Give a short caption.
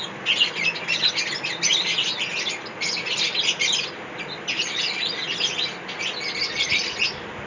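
Lovebirds in an aviary chattering: dense, unbroken high-pitched chirping and twittering.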